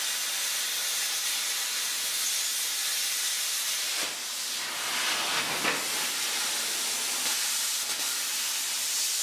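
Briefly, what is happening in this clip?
Air plasma cutter arc hissing steadily as the torch cuts through steel, dipping briefly a few times.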